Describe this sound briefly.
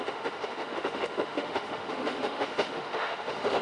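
Shinano Railway SR1 series train running, heard from inside the car.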